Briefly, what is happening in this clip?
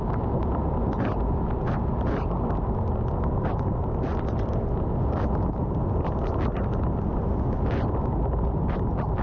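Car driving on a wet road: a steady rush of road and engine noise, with scattered light ticks of raindrops hitting the car at irregular intervals.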